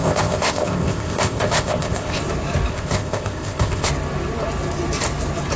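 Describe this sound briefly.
Potatoes being slid by hand across the slicing blade of a metal box grater, cutting thin slices.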